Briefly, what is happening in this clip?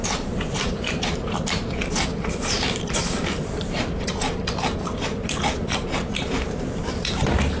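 Close-miked chewing of crisp garlic-sautéed water spinach (ong choy) stems.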